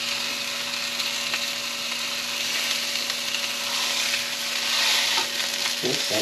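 Caribou roast searing in hot olive oil in a frying pan: a steady sizzle that swells about three and a half to four and a half seconds in, as the roast is turned over with a fork.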